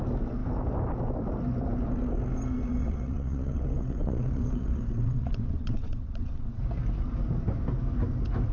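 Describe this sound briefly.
Steady riding noise from a bicycle on a paved trail: wind rushing over the microphone and tyre rumble, with a constant low hum underneath.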